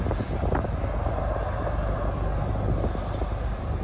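Wind rumbling on the microphone at the seashore, a steady low buffeting with a hiss of lapping water and a few short clicks.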